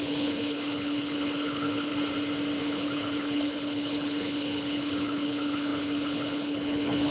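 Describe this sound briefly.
Disc sander running steadily with a constant motor hum, a small wooden peg held against the spinning abrasive disc and being sanded.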